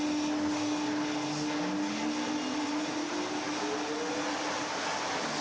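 Scenic Railway ride machinery starting from the control panel: the electric drive motor hums steadily, then whines up in pitch over about three seconds as it comes up to speed, over a loud, steady din of running machinery.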